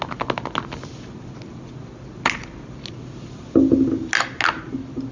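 A plastic toy clicking rapidly, about a dozen clicks a second for a second, as it is twisted. Then sharp plastic clicks and a knock as the toy poop capsule is opened and a small figure drops onto the tabletop, with a low steady hum in the second half.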